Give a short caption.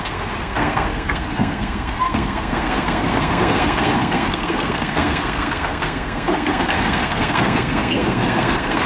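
Komatsu crawler bulldozer at work: its diesel engine running steadily under load, with a dense clatter of knocks and rattles from the steel tracks.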